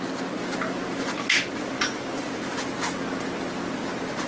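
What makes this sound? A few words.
puzzle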